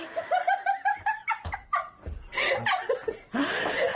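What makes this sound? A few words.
confetti cannon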